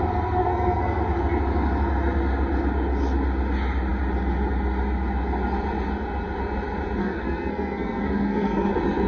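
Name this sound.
freight train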